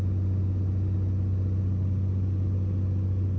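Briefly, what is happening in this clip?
Single-engine light aircraft's engine and propeller droning steadily in cruise, heard from inside the cabin: a strong low hum with a stack of steady tones above it.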